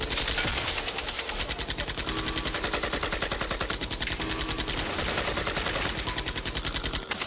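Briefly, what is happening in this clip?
Sustained automatic gunfire from several firearms, rapid shots running together almost without a break, with a couple of brief lulls past the two-thirds mark.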